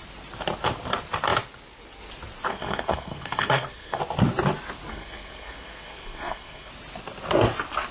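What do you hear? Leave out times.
A sewing-machine carrying case being unlatched and opened: scattered sharp clicks and knocks from the metal latches and the case.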